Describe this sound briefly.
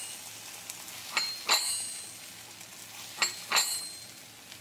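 Takoyaki Kōjō Tonton automatic takoyaki maker at work.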